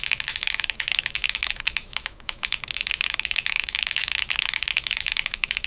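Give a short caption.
Mechanical keyboard fitted with Akko V3 Pro switches being typed on: a fast, steady run of keystroke clacks.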